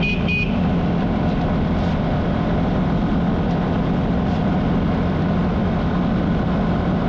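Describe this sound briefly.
Small motorcycle engine running steadily at road speed.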